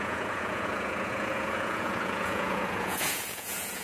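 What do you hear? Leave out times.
Volvo FM 370 garbage truck's diesel engine running.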